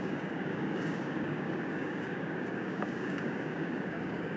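Korail 351000-series subway train running steadily through a tunnel, heard from inside the car: a continuous rumble and hiss of wheels on rail.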